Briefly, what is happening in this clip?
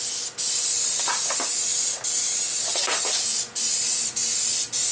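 Duplicolor aerosol can spraying clear coat: a steady hiss in long passes, cut off briefly between passes.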